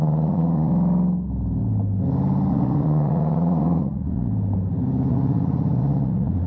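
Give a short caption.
Pontiac Trans Am's stock 5.7 L LS1 V8 running through 1 7/8 in Speed Engineering long-tube headers and a 3 in true dual X-pipe exhaust while driving.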